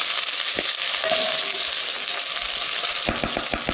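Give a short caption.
Zucchini slices sizzling in hot oil in a cast-iron Dutch oven while a wooden spatula stirs and lifts them.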